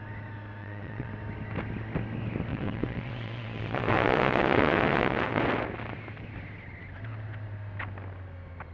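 Motorcycle engine running steadily while riding. About three and a half seconds in, a loud rush of wind noise on the microphone lasts about two seconds and drowns out the engine.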